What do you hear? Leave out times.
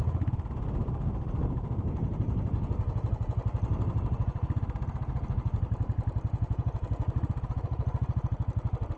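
Royal Enfield single-cylinder engine running through its stock BS3 exhaust while the motorcycle is ridden, with wind and road noise.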